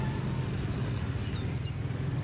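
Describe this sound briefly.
Honda motorcycle engine running steadily as it rides through busy street traffic, with the engines of other motorcycles and auto-rickshaws close by.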